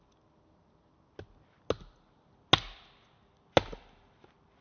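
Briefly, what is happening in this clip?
Hultafors axe chopping and splitting firewood: about ten sharp, irregularly spaced blows into wood, with quiet gaps between them.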